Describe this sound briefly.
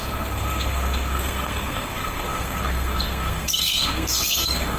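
Hill partridge (puyuh gonggong) calling.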